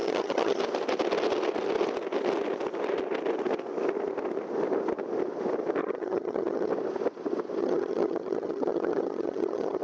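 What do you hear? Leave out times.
A car driving along a road, with steady engine and tyre noise heard from inside.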